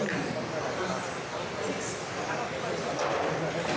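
Electric 1:10-scale RC touring cars racing around an indoor hall track: a thin high motor whine rises and falls as cars pass, over the echoing chatter of voices in the hall. A louder rushing burst comes about three seconds in.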